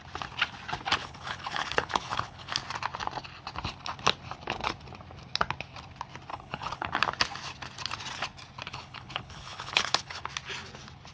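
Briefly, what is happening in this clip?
A sheet of origami paper rustling and crinkling as it is folded and pinched into creases by hand.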